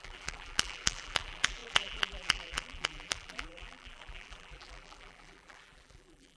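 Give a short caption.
Audience applauding.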